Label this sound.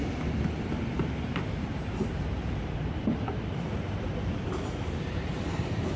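mallet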